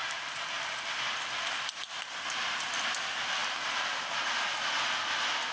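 C&O 1309, a Mallet compound articulated steam locomotive, working hard upgrade out of sight: its exhaust is a steady rushing noise that slowly grows louder as it approaches. A few sharp clicks about one and a half seconds in.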